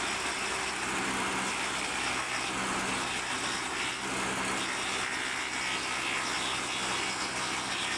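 A bench woodworking machine running steadily, its cutter working through a board fed by hand.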